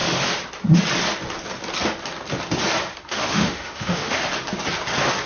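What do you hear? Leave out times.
Brown kraft paper wrapping being torn and crumpled off a cardboard box, in a run of loud ripping and rustling bursts with short pauses.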